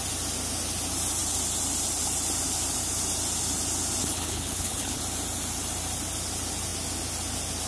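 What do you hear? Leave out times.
Steady hiss of threshed pigeon pea grain pouring from a Preet 849 combine harvester's unloading spout onto a heap on a tarpaulin, with the combine running underneath.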